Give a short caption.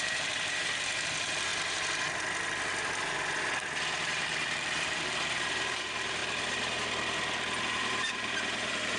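John Deere 3010 four-cylinder diesel engine running at idle, a steady diesel clatter.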